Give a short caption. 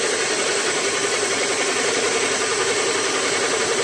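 Portable line boring machine running steadily, its drive turning the boring bar in the welded-up cast-iron bearing bore of a windmill gear head. A steady mechanical hum.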